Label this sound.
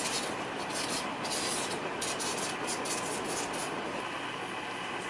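paintbrush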